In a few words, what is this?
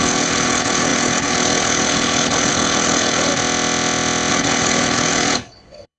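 floppy disk drive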